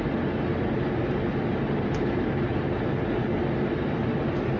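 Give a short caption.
A steady low mechanical hum.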